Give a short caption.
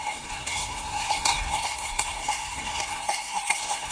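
Many sheep bells clanking unevenly as a flock of sheep moves along.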